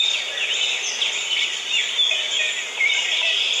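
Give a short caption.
Nature ambience: a dense chorus of bird chirps and calls over a steady hiss.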